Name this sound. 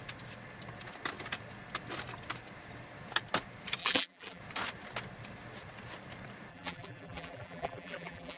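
folding stand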